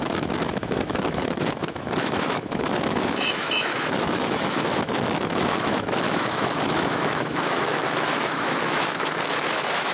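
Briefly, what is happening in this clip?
Wind buffeting the microphone on a moving motorbike, a steady rushing noise.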